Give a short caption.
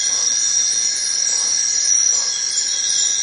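Steady, high-pitched insect chorus, like crickets or cicadas.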